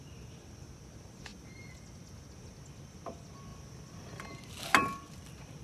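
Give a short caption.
Scattered sharp metallic clinks and knocks from brake parts being handled at a car's front wheel hub.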